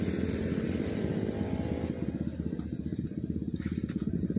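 Motorcycle engines idling with a steady low, even putter; about halfway through the higher sound thins out, leaving the low pulsing idle.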